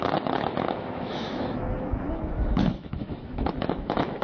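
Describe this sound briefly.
Aerial fireworks shells bursting one after another.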